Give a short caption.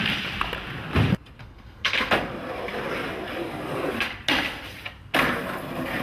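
Skateboards rolling and clacking: wheels running over wooden ramps and concrete, with sharp tail pops and board slaps on landings. The sound changes abruptly several times between clips.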